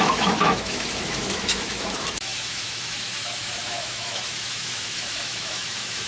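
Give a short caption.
Pork belly and mushrooms sizzling in a frying pan.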